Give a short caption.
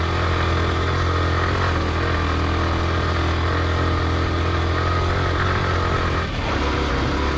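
Yamaha R15's single-cylinder four-stroke engine running under way as the motorcycle is ridden.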